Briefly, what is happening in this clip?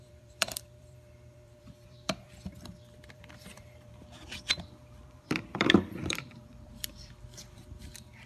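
Irregular small clicks and knocks as a ribbed rubber drive belt is worked and turned onto the pulleys of an air compressor's aluminium motor frame.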